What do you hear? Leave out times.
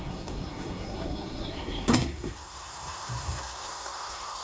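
Birds chirping over a steady low noise.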